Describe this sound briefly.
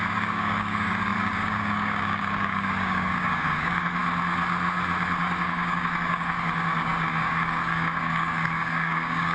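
Ski-Doo snowmobile engine running at a steady cruising speed.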